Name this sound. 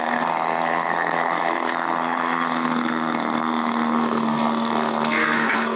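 model airplane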